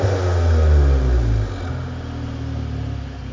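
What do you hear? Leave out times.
Volkswagen Golf MK7.5 GTI's turbocharged 2.0-litre four-cylinder, heard through an ARMYTRIX valve-controlled aftermarket exhaust, revved in about eight sharp throttle blips while standing.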